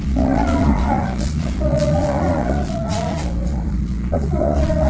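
Young puppies whimpering and whining: a few drawn-out, high-pitched cries, with one starting about half a second in, another around two seconds and a third near the end, over a steady low hum.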